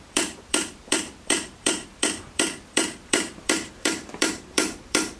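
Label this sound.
hammer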